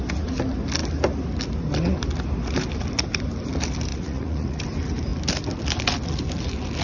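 Clear plastic shrink wrap crinkling and crackling in irregular bursts as it is picked at and peeled off by hand from a metal tin's lid, over a steady low hum of street traffic.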